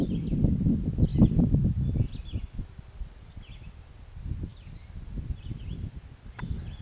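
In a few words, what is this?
wind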